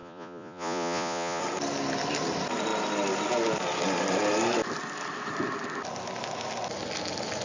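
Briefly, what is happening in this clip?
Chicken breasts and barbecue sauce sizzling and bubbling in a nonstick frying pan. The sound comes in short segments that cut in abruptly.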